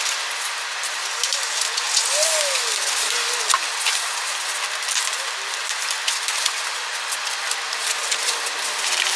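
Handling noise from fiberglass pipe-insulation miters being fitted around an elbow: the white paper jackets rustle and crinkle, the adhesive release strips are peeled from the seams, and there is one sharp click about four and a half seconds in. Faint low cooing is heard twice underneath.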